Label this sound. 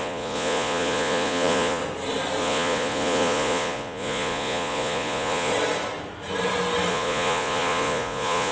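hand tool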